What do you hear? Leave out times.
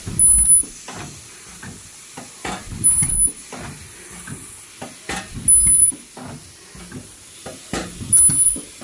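Automatic folding-mask machine with valve welding running in its production cycle: pneumatic cylinders clacking and venting air in a busy, repeating rhythm.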